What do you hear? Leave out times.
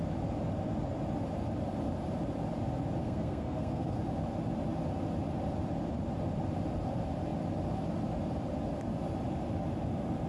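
Steady cabin noise inside a Boeing 767-300ER climbing after take-off: a loud, even rumble of its jet engines and the airflow, heard from a window seat over the wing.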